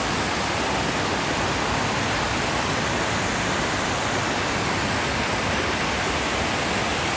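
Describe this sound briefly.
Steady rush of fast-flowing creek water running over rapids.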